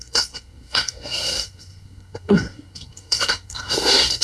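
Close-up eating sounds of boiled blue crab and shrimp: a couple of sharp clicks and crunches, a brief low vocal sound midway, then a denser run of crackling, smacking chews near the end.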